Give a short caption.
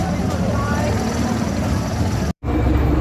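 Fairground din: a babble of crowd voices over a steady low machine hum from the rides.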